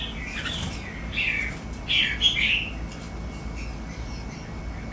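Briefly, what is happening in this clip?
Captive red-whiskered bulbuls singing: short, bright, warbling phrases in quick clusters, one bird answering another.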